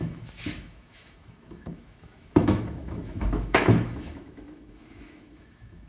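Handling knocks of a scrubbing broom with a phone strapped to it against a wooden tabletop: a few light clicks, then two sharp thuds a little over a second apart.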